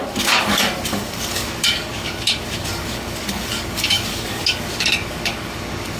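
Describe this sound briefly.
Metal hand tools clinking and knocking on a steel puller clamped to a squirrel cage blower's hub as the puller is worked to draw the wheel off the motor shaft. Scattered sharp clinks, with a few louder knocks, over a faint steady hum.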